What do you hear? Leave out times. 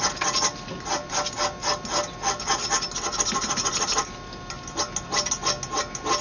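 A hand file rasping back and forth across a beryllium-copper ball peen hammer head clamped in a vise. The strokes come in quick runs with short pauses between them.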